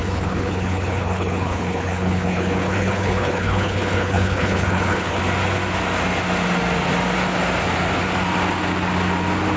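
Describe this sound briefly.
Heavy diesel truck engine running loudly close by, with a steady low hum whose pitch drifts slowly down.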